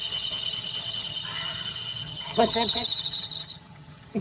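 Insects chirping in a fast pulsing trill of several high, steady notes, which stops about three and a half seconds in. A brief, louder, lower call breaks in a little past the middle.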